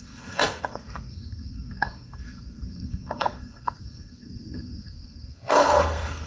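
Steel hammer striking a socket extension to drive a pilot bushing into the end of an engine's crankshaft. There is a sharp metallic strike about half a second in, and a harder one near the end that rings briefly.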